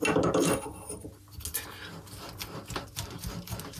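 Old steel propeller shaft being worked out of a boat's stuffing box by hand: a loud metallic scrape near the start, then a run of small clicks and scrapes as the shaft slides.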